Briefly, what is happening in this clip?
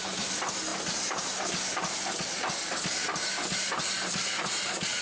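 Steam locomotive 50 3552 at a standstill, hissing steam.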